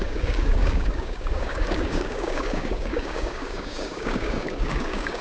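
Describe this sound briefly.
A person wading in waders through deep river water, legs sloshing and splashing as he pushes his way out of a deep spot.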